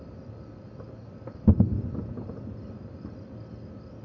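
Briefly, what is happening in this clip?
Distant aerial firework shells bursting in a series of booms with rumbling tails.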